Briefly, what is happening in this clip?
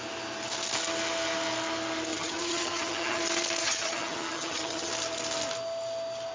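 Upright vacuum cleaner running on carpet with a steady motor whine, sucking up dirt and small debris that crackles and rattles through it in quick irregular clusters.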